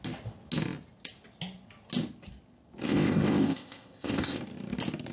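Two Beyblade spinning tops with metal wheels clashing repeatedly in a plastic stadium: sharp, ringing metallic clinks every half second or so, with a rougher stretch of scraping contact about halfway through.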